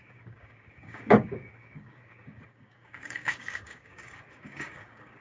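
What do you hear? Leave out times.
Fresh leaves crinkling and rustling as they are folded and pressed over the mouths of bamboo tubes to make lids, with a few sharp knocks from handling.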